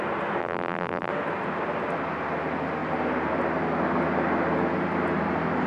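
UH-60 Black Hawk helicopter in flight: a steady rotor and twin-turbine drone with several steady tones in it, growing a little louder about three and a half seconds in.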